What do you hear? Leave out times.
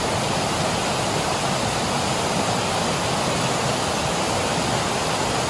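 Mountain creek rushing steadily over a small cascade of rocks and logs.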